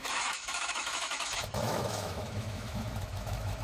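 A car engine cranked by the starter with a quick, even pulsing, catching about one and a half seconds in and then running with a steady low rumble that cuts off suddenly at the end.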